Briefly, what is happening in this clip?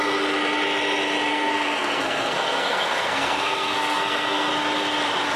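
O-gauge model steam locomotive's sound system blowing a chime steam whistle in two long blasts.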